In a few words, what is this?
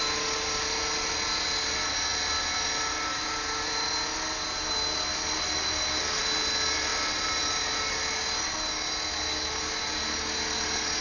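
model helicopter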